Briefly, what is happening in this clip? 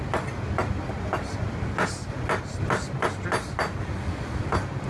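Chef's knife slicing geoduck on a plastic cutting board.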